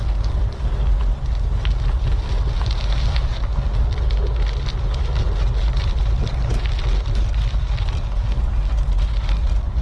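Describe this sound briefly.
Wind buffeting a GoPro's microphone on a moving bicycle: a steady, heavy low rumble with scattered crackles.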